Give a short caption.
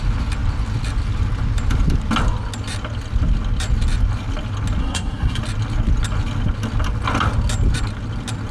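Wind rushing over the microphone with a deep, uneven rumble from the bike trailer rolling on asphalt, and a few sharp clicks now and then.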